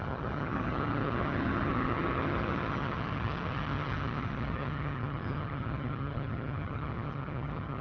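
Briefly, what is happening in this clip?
AD60-class Beyer-Garratt steam locomotive 6029 working as it pulls away.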